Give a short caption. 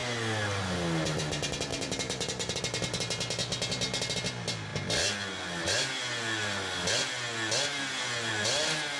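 Yamaha F1ZR's 110 cc single-cylinder two-stroke engine revved through a gutted (bobokan) stock muffler.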